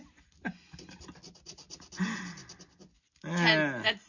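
Coin scratching the latex coating off a paper scratch-off lottery ticket, in a run of quick scraping strokes, with a short burst of voice near the end.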